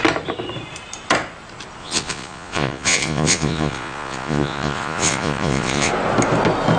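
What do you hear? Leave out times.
Socket ratchet clicking as the two screws that hold a brake caliper on are run in. A few sharp metal knocks come first.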